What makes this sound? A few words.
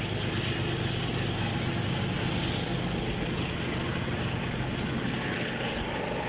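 diesel locomotive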